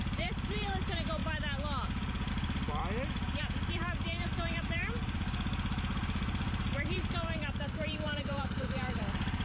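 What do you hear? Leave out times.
An old Argo amphibious ATV's engine running steadily on a trail.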